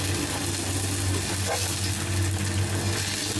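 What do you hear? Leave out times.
Mushroom slices sizzling on a hot griddle pan, with light clicks of metal tongs against the pan as the pieces are turned.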